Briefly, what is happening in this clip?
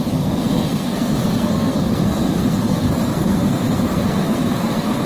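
Small waves breaking and washing up a sandy beach: a steady rushing surf that swells slowly in loudness a couple of times.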